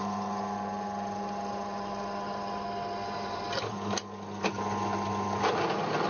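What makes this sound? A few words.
drill press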